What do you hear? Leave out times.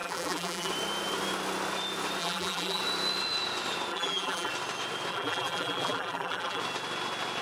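High-voltage arc crackling and buzzing between a probe and a tin can, fed by an engine-driven F&P Smart Drive washing-machine motor used as a generator, over the engine's steady running.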